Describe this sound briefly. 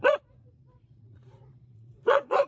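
Dog barking.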